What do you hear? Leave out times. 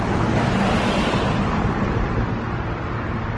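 Road traffic passing close by one after another, cars and SUVs with tyre noise and engines, some rising in pitch as they pull away.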